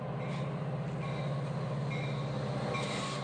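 Metra diesel locomotive pulling in alongside the platform, its engine drone steady and pulsing, growing louder as it passes close, with a brief hiss about two and a half seconds in.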